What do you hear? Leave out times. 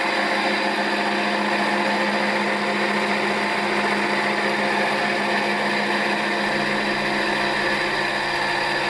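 Milling machine running with a steady hum, its spindle turning a home-made form-relieved gear cutter that cuts teeth into a gear blank.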